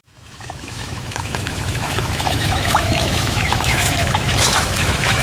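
Outdoor rural ambience fading in after a moment of silence: a low steady rumble with scattered light ticks and a few short, faint animal calls.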